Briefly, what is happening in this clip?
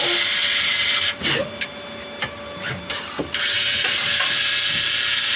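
CNC turret lathe machining a small metal part under coolant spray.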